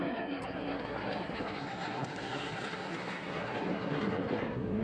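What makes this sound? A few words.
jet aircraft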